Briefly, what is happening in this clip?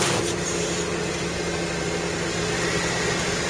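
Jeep Wrangler JKU's V6 engine running steadily at low revs as the Jeep crawls slowly over a rock ledge.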